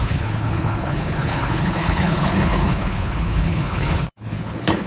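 Steady low mechanical rumble of a running motor, cutting off abruptly about four seconds in, followed by a single sharp click.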